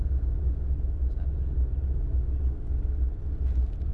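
Steady low rumble of a car ferry under way, its diesel engines droning without a break.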